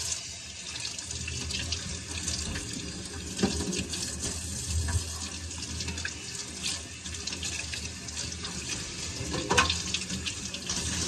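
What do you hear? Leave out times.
Kitchen faucet running, its stream splashing through wet hair into a sink as the hair is rinsed by hand, with a few short knocks.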